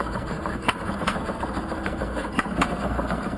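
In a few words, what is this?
hit-and-miss engine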